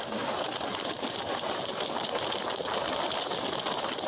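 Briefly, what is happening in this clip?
Steady rushing noise of a moving motorcycle, engine and wind together.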